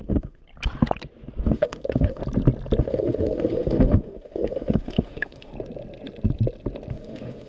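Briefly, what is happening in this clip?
Muffled water sloshing and gurgling around an action camera in its waterproof housing, carried underwater while a snorkeler swims with fins. It comes in uneven surges, with scattered sharp clicks and crackles.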